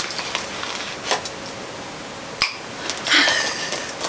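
Handling noise from a small crossbody bag and pouch being worked in the hands: quiet rustling with two sharp clicks, the second, about two-thirds of the way through, the louder.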